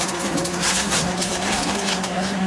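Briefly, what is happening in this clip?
Nissan Primera Group F rally car heard from inside the cabin, its engine held at high revs on a gravel special stage, the note dipping briefly a few times. Stones and gravel clatter constantly against the car's underside.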